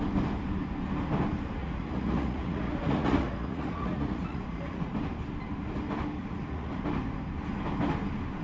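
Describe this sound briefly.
A JR Central 313 series electric train running at speed, heard from inside the passenger car. The wheels make a steady rumble on the rail under a low hum, with a sharp wheel clack now and then.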